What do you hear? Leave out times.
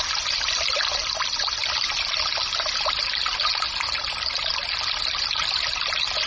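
Water trickling steadily, like a small brook, with many tiny splashes over an even rushing hiss.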